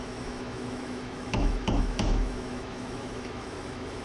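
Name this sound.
mallet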